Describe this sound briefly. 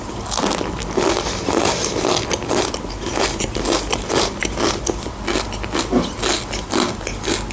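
Close-up chewing and biting of small pieces of fried sausage, with irregular wet mouth clicks and crunches throughout.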